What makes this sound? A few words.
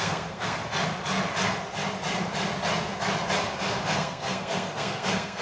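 steam locomotive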